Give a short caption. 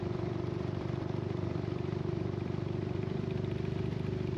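Small fishing boat's engine running steadily.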